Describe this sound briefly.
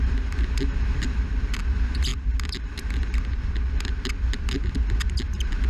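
Wind buffeting the microphone of a camera mounted outside a moving car: a heavy low rumble with frequent crackles and rattles, over the car's own driving noise.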